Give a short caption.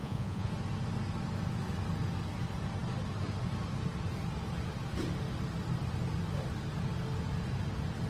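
Bakery conveyor oven running: a steady low rumble with a faint motor hum from the oven and its mesh conveyor belt.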